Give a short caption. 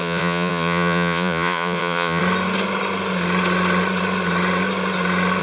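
JCB 3DX backhoe loader's diesel engine running steadily, a constant drone with no change in pitch.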